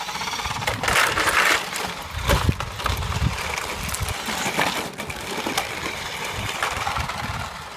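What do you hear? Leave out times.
Battery-powered radio-controlled toy monster truck driving over paving stones and concrete: its electric motor whining and its plastic body and wheels rattling.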